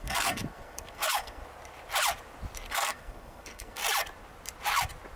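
A file rasping across the cutters of a chainsaw chain as the teeth are sharpened by hand: six short, even strokes, about one a second.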